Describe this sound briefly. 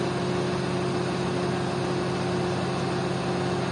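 Mobile crane's diesel engine running steadily.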